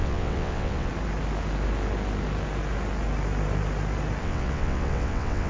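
Steady hiss with a constant low mains hum from an old VHS tape transfer, playing over a blank stretch of the tape with no programme sound.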